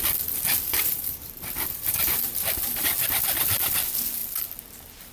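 Small hacksaw blade sawing through a side branch at the node of a bamboo rod, quick back-and-forth rasping strokes. A single sharp click comes about four seconds in, after which the sawing stops.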